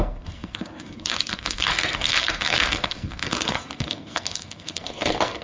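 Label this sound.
paper packaging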